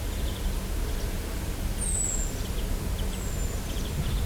Arroyo de Humaina, Malaga, Spain - Morning by Humaina hotel
Morning outside of Humaina hotel - birds (Great Tit, Blue Tit, Blackbird), some sounds from downstairs kitchen.